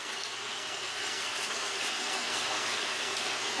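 Steaks frying in a hot pan: a steady sizzle that grows slightly louder.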